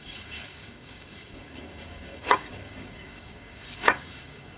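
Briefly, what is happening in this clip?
A knife slicing a tomato on a wooden cutting board.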